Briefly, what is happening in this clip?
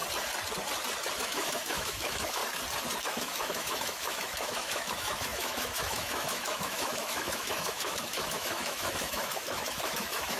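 Water splashing and churning continuously as a dog paws rapidly at the water in a plastic paddling pool.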